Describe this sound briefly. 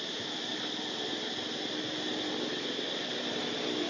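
A steady, high-pitched drone of insects over a faint hiss.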